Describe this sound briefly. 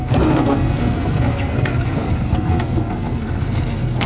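Tata Hitachi Shinrai backhoe loader's diesel engine running steadily while the backhoe bucket digs and tears at brush.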